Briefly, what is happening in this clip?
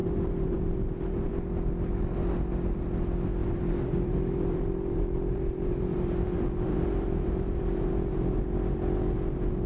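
CFMoto NK400's 400 cc parallel-twin engine running steadily at highway cruising speed, heard from the rider's position over heavy wind rumble on the microphone.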